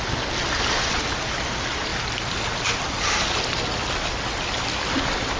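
Steady rush of waves washing against the inlet's jetty rocks, with wind rumbling on the microphone; a couple of light clicks about two and a half seconds in.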